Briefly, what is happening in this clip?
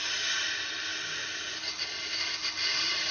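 Compressed-air spray gun hissing steadily as it blasts cleaning fluid over a cylinder head.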